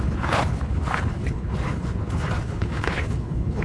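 Footsteps of a person walking at an even pace, about six steps, each a short scuffing tread.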